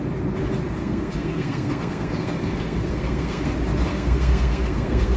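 Paintbrush scrubbing oil paint onto dry canvas: faint, scratchy strokes over a low room hum.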